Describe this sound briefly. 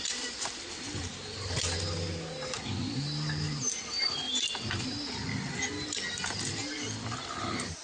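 Ripe tomatoes being snapped off the vine by hand and dropped into a woven bamboo basket.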